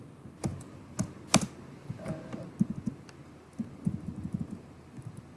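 A few faint, scattered computer keyboard clicks, the loudest about one and a half seconds in, against near silence.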